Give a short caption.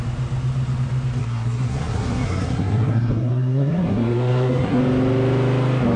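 1980 Chevy K20's 350 small-block V8 running through Summit Racing headers and Borla Pro XS mufflers in a true dual exhaust, heard from under the truck.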